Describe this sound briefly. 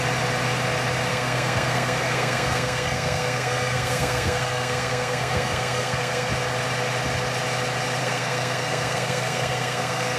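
Scania R520 truck's V8 engine running while it reverses, its reversing alarm giving steady, evenly spaced beeps.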